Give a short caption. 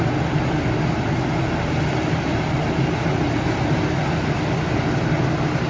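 Heavy diesel engine of a Liebherr 974 excavator running steadily under load while loading trucks.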